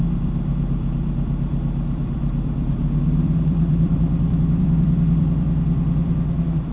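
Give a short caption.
Supercharged Ford Lightning V8 idling steadily, heard from inside the cab.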